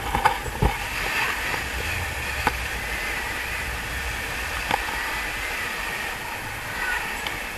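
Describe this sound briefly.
Airflow rushing over the microphone of a camera carried by a tandem paraglider in flight, a steady rumble with faint wavering whistles.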